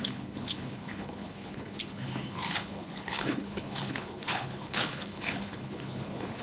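A person biting and chewing crunchy dendeng (dried spiced meat) close to the microphone: irregular crisp crunches, loudest and most frequent in the middle.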